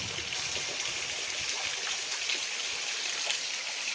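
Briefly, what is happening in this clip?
Water gushing from a pipe and splashing into a plastic tub, a loud steady splashing.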